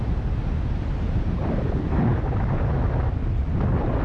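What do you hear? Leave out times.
Wind buffeting the microphone.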